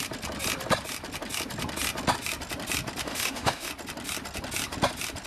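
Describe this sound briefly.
Vintage stationary engines running, a continuous chain of short firing beats over a low rumble.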